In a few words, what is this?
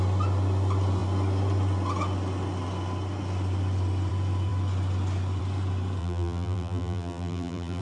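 loader engine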